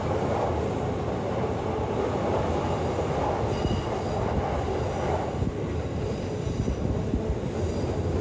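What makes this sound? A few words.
train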